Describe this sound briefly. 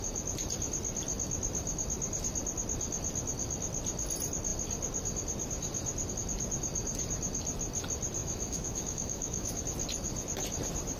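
Crickets chirping in a steady, unbroken high trill.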